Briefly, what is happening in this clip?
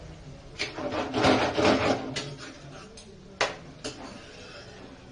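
A spoon scraping and knocking against a metal frying pan while chicken pieces in sauce are stirred.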